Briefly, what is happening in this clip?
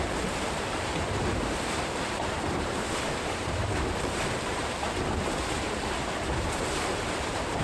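Water churning and splashing steadily as it spills out of the turning flights of an Archimedes screw hydro turbine into the river below.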